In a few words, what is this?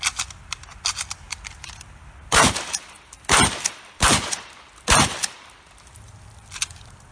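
shotgun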